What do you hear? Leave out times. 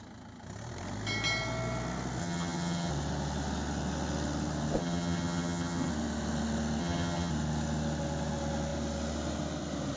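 Mahindra 475 DI tractor's four-cylinder diesel engine running while towing a loaded brick-machine trailer.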